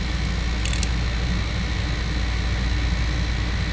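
Air conditioner running with a steady, even hum, with a brief high clicking or rattle about a second in.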